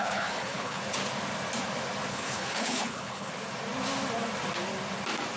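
Tools and a hard case being handled on a stainless-steel counter: a few sharp clicks and knocks, the loudest about two and a half seconds in and a quick cluster near the end, over a steady background machinery hum.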